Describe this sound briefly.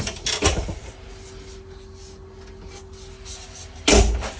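Medicine cabinet door in an RV bathroom being opened and shut, giving a series of sharp knocks and clicks.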